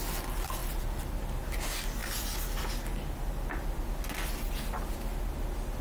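Pages of a paperback picture book being handled and turned: several short, papery rustles and flicks.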